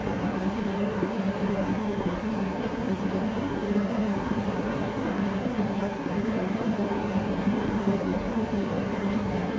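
Steady room noise: an even hiss with a low, constant hum underneath, and no speech.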